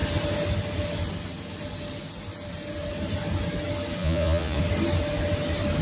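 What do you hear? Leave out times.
DeVilbiss gravity-feed paint spray gun spraying base coat.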